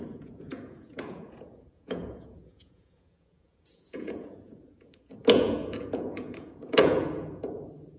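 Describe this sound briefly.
Leatherman multi-tool prying and tapping at the lid of a metal stain can: about a dozen sharp metallic knocks, each ringing briefly.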